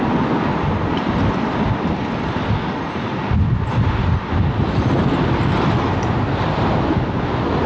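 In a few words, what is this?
wind noise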